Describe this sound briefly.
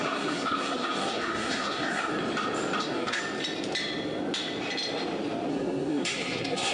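Propane forge burning with a steady rushing sound.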